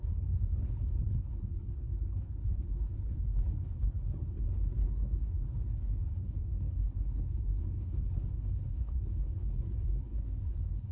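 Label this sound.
car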